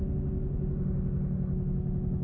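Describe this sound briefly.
Suzuki Swift Sport's 1.4-litre turbocharged four-cylinder engine heard from inside the cabin while driven hard.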